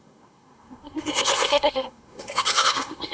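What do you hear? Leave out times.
Goats bleating over and over, about fifteen loud calls with short pauses between.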